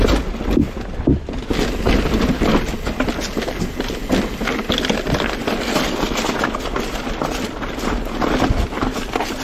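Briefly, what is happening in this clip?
Mountain bike rolling fast down a rocky dirt singletrack: tyres rushing over dirt and leaves, the bike clattering and knocking over rocks and roots.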